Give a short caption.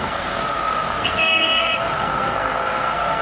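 Street traffic in heavy rain: a steady hiss of rain and passing vehicles.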